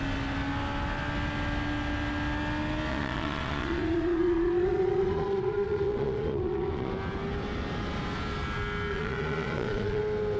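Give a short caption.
Kawasaki ZX-10R inline-four engine at race pace on track, its note falling and climbing several times through the corners with a few brief dips at gear changes, over steady wind rush.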